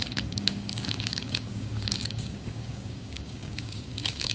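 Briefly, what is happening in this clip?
Clear plastic packet crinkling in the fingers as the foam earplugs inside are squeezed through it.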